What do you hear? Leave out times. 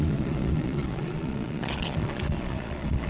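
Chorus of American alligators bellowing, their mating call.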